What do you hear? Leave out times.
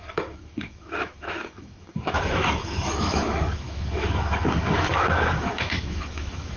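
Cardboard box flaps being opened with gloved hands: a few light taps and clicks.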